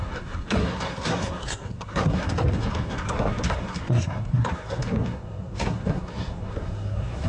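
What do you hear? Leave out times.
Hunting hound being caught and handled at the back of a pickup truck: rustling and scuffling with a quick run of sharp knocks and clicks.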